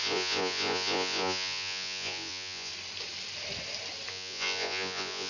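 A spatula stirring raw rice in hot oil and fried onions in a steel karahi, scraping the pan in quick strokes over a steady sizzle. The stirring pauses about one and a half seconds in, leaving only the sizzle, and resumes briefly near the end. The rice is being fried in the oil before water is added for polao.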